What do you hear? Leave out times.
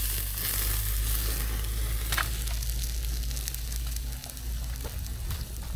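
Hot, freshly grilled sirloin steak sizzling as it is lifted off a wood-fired stove's grill and laid on an enamel plate, with a few sharp clicks.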